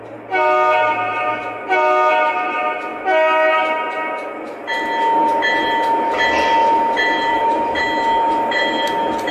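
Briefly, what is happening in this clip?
Lionel O-scale Union Pacific ES44AC model locomotive's onboard sound system sounding three short horn blasts.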